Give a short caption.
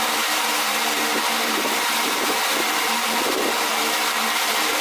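A steady machine hum with an even hiss, broken by a few faint short knocks or rustles.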